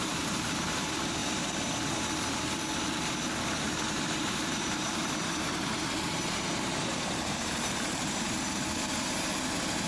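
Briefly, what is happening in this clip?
Light turbine helicopter running close by, hovering near the ground: a steady, loud rotor and turbine noise with a rapid blade flutter.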